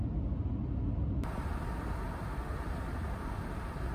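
Road noise inside a moving car: a steady low rumble. About one and a half seconds in it changes abruptly to a brighter, hissier rumble.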